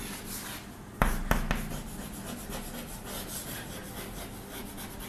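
Chalk scraping and tapping on a blackboard as a word is written by hand, with a louder sharp tap about a second in.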